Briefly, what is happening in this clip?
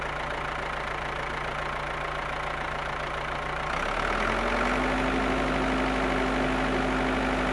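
Tractor engine running steadily.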